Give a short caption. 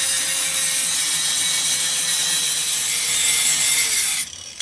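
Angle grinder grinding down weld build-up on a steel excavator bucket pin turning in a lathe: a steady motor whine over harsh grinding hiss.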